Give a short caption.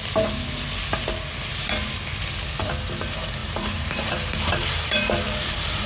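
Wooden spatula stirring beef chunks, carrot and onion in a non-stick kazan, scraping and knocking against the pan at irregular moments over a steady sizzle of frying.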